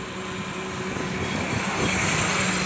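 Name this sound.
vehicle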